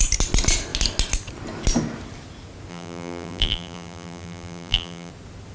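Plastic measuring spoons clicking and clattering together in the hand: a quick run of sharp clicks over the first two seconds, then two faint light taps later on.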